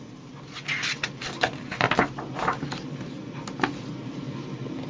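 Paper pages of a picture book being turned and smoothed flat by hand: a run of quick rustles and rubs over about two seconds, followed by two short clicks.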